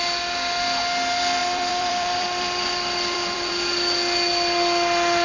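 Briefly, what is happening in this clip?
Electric RC model helicopter flying overhead.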